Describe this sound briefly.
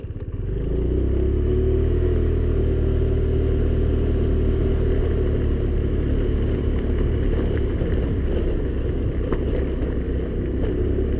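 Honda scooter engine running while being ridden.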